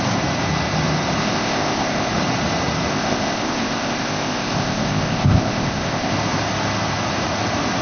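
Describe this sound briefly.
Steady rushing hiss of a tall jet of water spraying high into the air.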